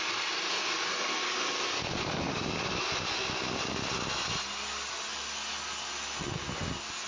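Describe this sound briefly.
Corded electric drill with a masonry bit boring into a wall, running steadily.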